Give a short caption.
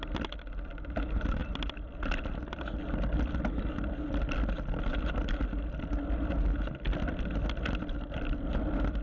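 Wind buffeting a GoPro's microphone while riding a mountain bike, with short rattles and knocks from the bike over rough trail. It dips briefly a few times.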